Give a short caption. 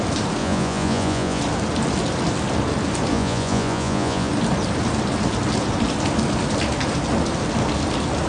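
Steady rain falling on clay-tile roofs and a paved street: an even hiss with scattered single drops ticking close by.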